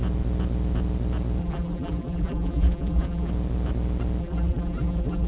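Fishing reel being wound in to retrieve the lure, giving a faint, even ticking about four times a second that stops near the end. A steady electrical hum from the hat camera runs underneath.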